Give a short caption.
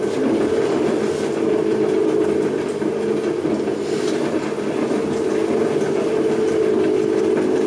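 Electric potter's wheel spinning while a palm presses and smooths a wet clay pad on the wheel head, making a steady rumbling drone.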